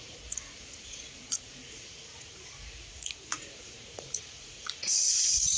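Grass broom sweeping a tiled floor: scattered light ticks, then one louder bristle swish lasting under a second about four and a half seconds in.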